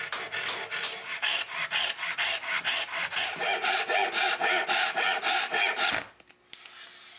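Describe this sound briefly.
Hand tools shaping a teak repair patch: a handsaw cutting in rapid back-and-forth strokes.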